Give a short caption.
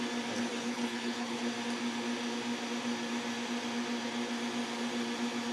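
A steady machine hum, one constant low tone with its overtones over a hiss, unchanging throughout.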